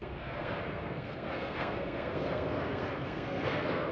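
Jet airliner passing overhead in its climb after takeoff, its engines giving a steady roar that cuts in suddenly just after the start.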